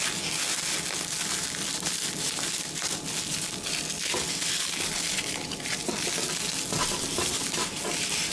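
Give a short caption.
Plastic cling wrap crinkling and rustling as it is rolled tightly around a chicken breast and its ends are twisted, with many short sharp crackles.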